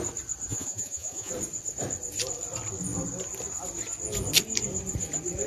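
A cricket's steady, pulsing high trill, with soft bubbling from rosogolla balls simmering in sugar syrup beneath it. A sharp metal clack comes about four and a half seconds in as a ladle goes into the aluminium pan.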